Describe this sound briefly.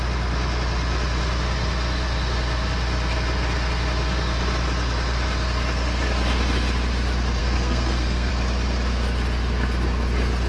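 New Holland L521 combine harvester's Fiat diesel engine running steadily, with a constant low drone and a mechanical clatter on top.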